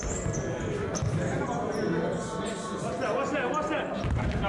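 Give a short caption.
A basketball bouncing again and again on a hardwood gym floor, mixed with players' indistinct voices, in the echo of a large gymnasium.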